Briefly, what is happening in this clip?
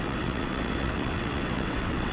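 Steady drone and rushing noise of a ship under way: engine running with a constant rush of air and water.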